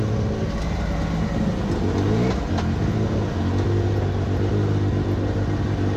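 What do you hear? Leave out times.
Side-by-side UTV engine running under changing throttle.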